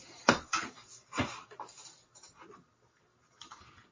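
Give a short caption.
Handling noise close to the microphone.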